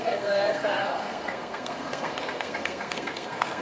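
A voice speaking against busy outdoor background noise, followed by a scatter of short sharp clicks from about one and a half seconds in.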